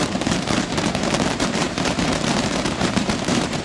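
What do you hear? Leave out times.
A massed barrage of exploding firework rockets (voladores), so dense that the countless bangs merge into one steady, unbroken din.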